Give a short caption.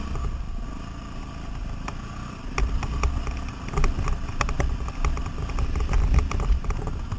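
KTM 530 single-cylinder four-stroke dirt bike engine running under load on a rough, rocky climb, with a heavy low rumble and many sharp rattling knocks from the bike jolting over stones.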